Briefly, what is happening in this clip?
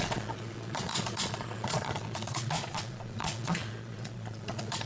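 Irregular clicks and knocks from a camera tripod being moved and its joints adjusted, with the plastic blister pack of an action figure being handled.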